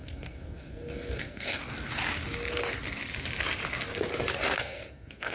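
Rustling and crinkling from hands working in leaves and undergrowth, with scattered small clicks and one sharp click about four and a half seconds in.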